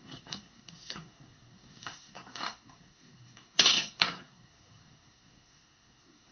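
A clear plastic set square being lifted off a sheet of paper on a table and put down: a series of short scrapes and clacks, the loudest two about three and a half seconds in.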